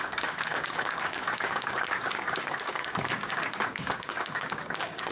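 Spectators applauding, many hands clapping at once.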